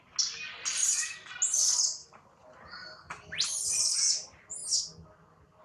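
Baby macaque screaming in a run of shrill, very high-pitched bursts, one of them sweeping sharply upward partway through, as it is pulled from its mother.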